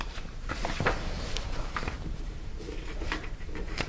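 Papers and a pen being handled on a desk: scattered soft rustles and light taps.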